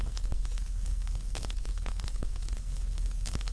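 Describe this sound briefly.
Static noise: a steady low electrical hum with irregular crackles and pops scattered through it.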